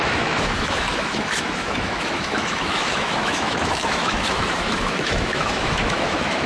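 Water lapping and splashing against the hulls of a Hobie Tandem Island sailing kayak as it moves through calm water, with small irregular splashes and a steady rush of wind on the microphone.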